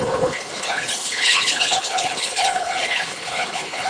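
Small birds chirping and squeaking in quick, high twitters, with a faint wavering tone underneath.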